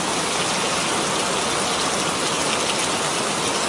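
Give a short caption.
Steady rain, an even hiss with faint scattered pattering.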